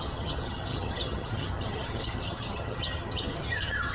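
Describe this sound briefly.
Birds chirping with insect calls over a low steady hum.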